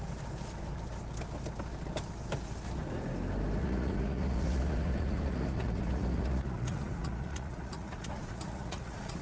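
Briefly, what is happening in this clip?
Camper van engine running and road noise heard from inside the cab while driving through town.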